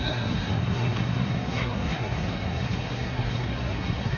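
Loaded freight rock train rolling past at a railroad crossing: a steady low rumble that holds even throughout.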